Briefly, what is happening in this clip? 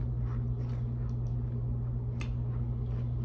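A mouthful of cornstarch being chewed: many short, crisp crunches at an irregular pace, over a steady low hum.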